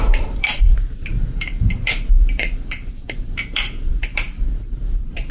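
Hazetac Jigsaw balisong trainer being flipped: a run of irregular, sharp metallic clicks as its aluminium handles swing open and shut against the tang pins.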